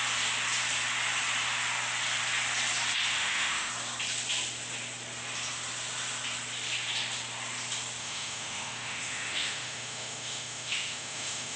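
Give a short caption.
Shower running: a steady hiss of water spraying from the shower head onto a person and the tiled floor.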